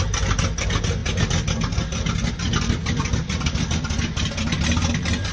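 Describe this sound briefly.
Rat rod pickup's engine running at a steady idle, with a rapid, even pulsing from its exhaust.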